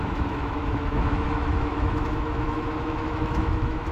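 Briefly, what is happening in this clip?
A road vehicle driving along.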